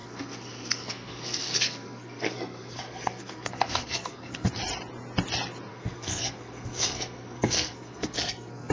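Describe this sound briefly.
Light rustling and scattered soft taps at an irregular pace: cardstock pieces being handled and laid down on a tabletop while a card is assembled.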